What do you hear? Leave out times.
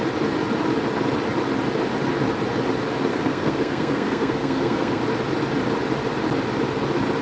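Steady background hiss with a faint even hum: room tone.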